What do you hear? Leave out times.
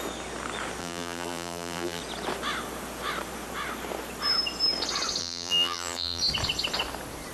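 Outdoor ambience with small birds chirping repeatedly.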